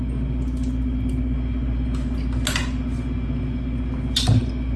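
Steady low hum of a quiet room, broken by two brief knocks about two and a half and four and a half seconds in as a screw-capped wine bottle is handled on the table.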